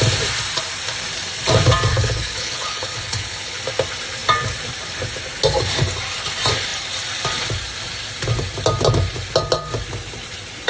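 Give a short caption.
Crab pieces in chilli sauce sizzling in a metal wok as a slotted spatula stirs and scrapes through them, with sharp clinks of the spatula against the wok.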